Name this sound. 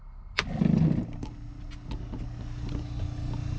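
water pump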